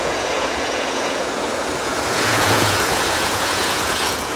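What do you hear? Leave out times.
Old Hornby OO-gauge model steam locomotive and its coaches running on the layout's track: a steady whirring motor and wheel rattle that grows louder as the train passes close. Not a quiet runner.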